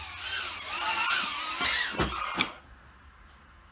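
Whine of a BetaFPV Mobula 8 tiny whoop's small brushless motors and props, wavering in pitch with the throttle. It ends with a couple of knocks a little after two seconds as the drone comes down, and then the motors stop.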